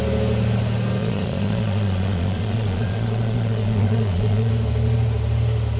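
A steady, low mechanical hum with several held tones.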